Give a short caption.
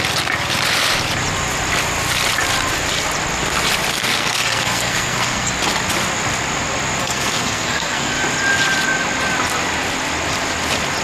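Kohlrabi being harvested by hand: sharp snaps and crackles of stems and leaves breaking.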